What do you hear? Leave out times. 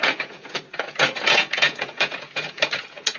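Irregular clicking and rattling of a plastic battery connector and its wires being worked loose and pulled through a cable grip in a UPS's sheet-metal chassis, with short scrapes between the clicks.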